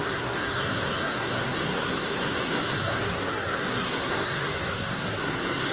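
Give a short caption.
Upright vacuum cleaner running on carpet.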